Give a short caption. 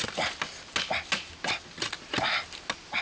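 Machete chopping green bamboo in a quick, uneven run of sharp knocks, with puppies yipping.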